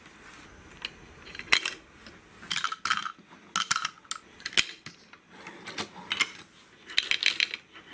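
Hard plastic toy pieces clicking and clattering as they are handled and set down on a wooden table, a string of short, irregular taps with a quick cluster near the end.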